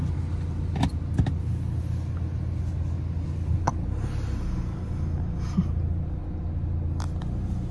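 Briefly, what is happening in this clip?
A car's engine and road noise while driving: a steady low rumble, with a few faint knocks and clicks.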